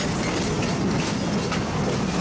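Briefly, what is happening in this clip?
Excursion train behind Pennsylvania Railroad 643, a 0-6-0 steam locomotive, rolling along the track, heard from the car just behind the tender: a steady rumble of wheels on rail with scattered clicks over the joints.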